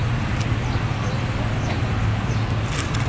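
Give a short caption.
Outdoor ambience.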